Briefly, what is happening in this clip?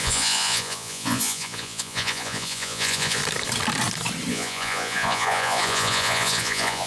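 Kitchen food-prep handling: plastic packaging crinkling and rustling as blocks of frozen udon and sheets of Korean fish cake are unwrapped and set down on a wooden cutting board and a metal tray.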